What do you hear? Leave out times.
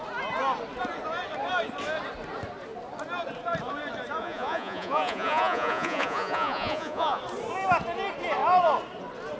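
Players and onlookers shouting and calling out across an outdoor football pitch, overlapping and indistinct, with a few short knocks here and there.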